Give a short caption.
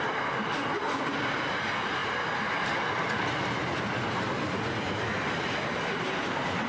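Loaded intermodal container wagons of a long freight train rolling steadily past close by: a continuous rolling rumble of steel wheels on the rails, with faint high ringing tones over it.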